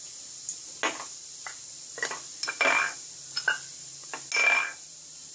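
A spoon clinking against a glass bowl as spices are spooned in: about six sharp clinks, several with a short ring, the loudest about four and a half seconds in.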